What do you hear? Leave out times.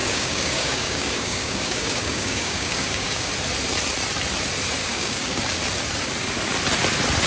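Heavy monsoon rain falling steadily, a dense hiss of drops spattering on wet paving and puddles.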